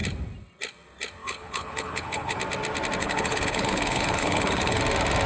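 A run of sharp strikes beginning about half a second in, speeding up steadily and growing louder until they merge into a continuous buzzing rattle.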